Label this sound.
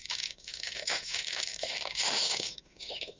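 plastic packet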